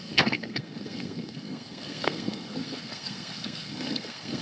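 Small waves lapping and splashing among shoreline rocks, with wind on the microphone and a couple of short knocks.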